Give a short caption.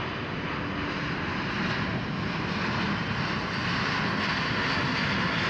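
Jet aircraft flying low overhead.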